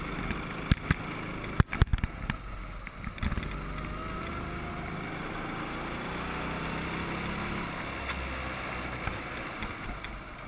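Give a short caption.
Go-kart engine running under the onboard camera.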